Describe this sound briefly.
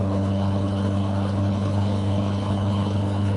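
Mitsubishi Lancer Evolution X GSR's big-turbo 2.0-litre turbocharged four-cylinder engine, heard from inside the cabin while driving.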